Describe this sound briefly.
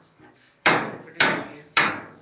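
Hammer driving nails into a wooden shelf rack.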